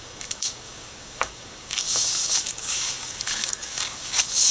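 Folded colored-paper pieces being handled and slid on a table, giving soft paper rustles about two seconds in and again near the end. A single sharp click comes under a second in.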